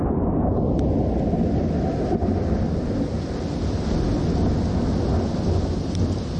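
Thunderstorm: a long, loud low rumble of thunder over heavy rain. About half a second in, a hiss of wind-driven rain rises over it, then cuts off sharply near the end.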